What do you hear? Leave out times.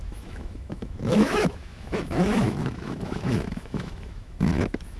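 A zipper pulled in a series of short strokes.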